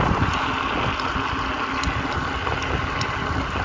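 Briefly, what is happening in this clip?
Wind buffeting the microphone over the rolling of a bicycle on an asphalt lane: a steady rushing noise with an uneven low rumble.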